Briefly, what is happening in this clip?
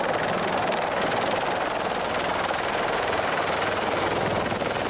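Eurocopter EC120B helicopter, a single-turbine helicopter, running close by.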